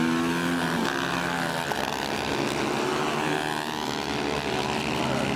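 Supermoto racing motorcycles running hard down the straight, several engines at once, their pitch rising and falling as the bikes pass one after another.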